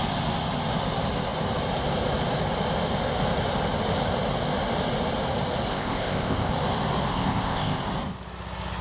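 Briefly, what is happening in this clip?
Hot-air balloon propane burner firing in one long steady blast into the envelope during hot inflation.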